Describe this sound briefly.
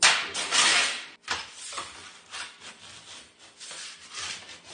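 Aviation tin snips cutting thin galvanized sheet metal in a series of separate sharp snips.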